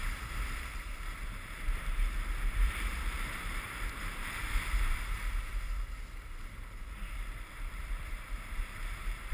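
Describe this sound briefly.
Wind buffeting the camera microphone: a steady rushing hiss over a deep rumble, swelling and easing.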